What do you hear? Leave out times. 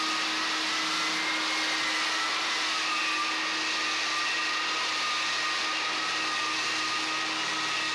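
Floor edger sander and its dust-extraction vacuum running steadily while edge-sanding an old hardwood floor: a loud, even motor noise with a high whine that drifts slightly in pitch.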